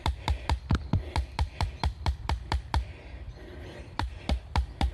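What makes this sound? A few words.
batoning knife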